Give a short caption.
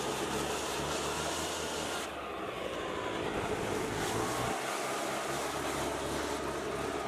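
Leaf blower running, blasting air into an open desktop computer case to blow out the dust.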